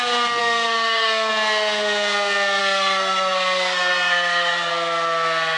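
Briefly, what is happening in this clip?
E57 electromechanical siren sounding the fire-alarm signal during a test. It first winds down.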